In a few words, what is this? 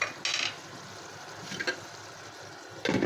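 cookware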